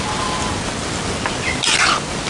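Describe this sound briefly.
A metal ladle scrapes and clinks against a metal wok and serving plate as a stir-fry is dished up: a scattered series of short scrapes and clicks.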